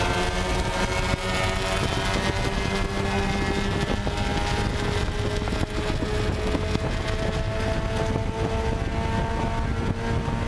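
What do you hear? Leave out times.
Spec Miata race car's four-cylinder engine heard from inside the cockpit under racing load.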